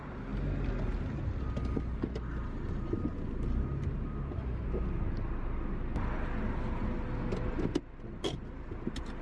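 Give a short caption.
Car engine running at low speed while reversing, heard from inside the cabin as a steady low rumble.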